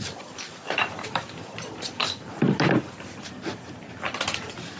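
Wooden bench frame and slatted seat panel knocking together as the frame is set down onto the seat and shuffled into place: a few scattered wood-on-wood knocks, the loudest a close pair a little before the middle.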